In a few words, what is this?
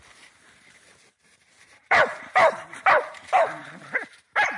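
dog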